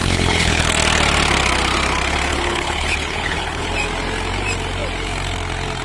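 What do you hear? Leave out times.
Mahindra Arjun Ultra-1 555 DI tractor's four-cylinder diesel engine running steadily under load while pulling a cultivator through ploughed soil.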